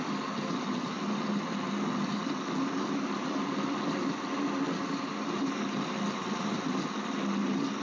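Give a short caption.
Vitamix 750 blender motor running steadily, blending hot potato soup as cooked chicken is added through the lid opening.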